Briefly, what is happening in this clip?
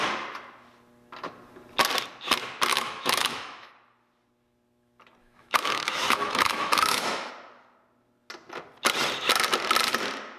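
DeWalt XR cordless impact wrench hammering nuts onto a billet radius rod plate. It runs in about six short bursts of rapid hammering, each fading out as the trigger is let go.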